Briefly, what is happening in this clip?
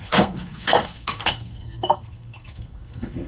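Short bursts of hissing from the axe head quenching in water.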